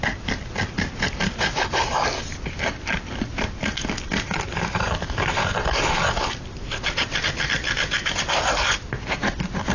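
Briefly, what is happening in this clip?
Pressed eyeshadow being scraped and crumbled out of its palette pans with a small metal-tipped tool.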